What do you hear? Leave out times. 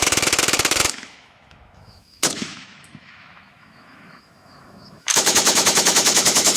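Automatic firearms firing in full-auto bursts.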